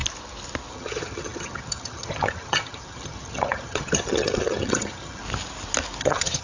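Borscht being drunk straight from a glass bowl: quiet sips and swallows with scattered small clicks, and a sharp clink of the glass bowl at the start.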